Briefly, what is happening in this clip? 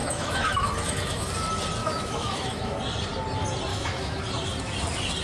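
Yard fowl clucking and calling on and off as they are fed, with the odd flap of wings.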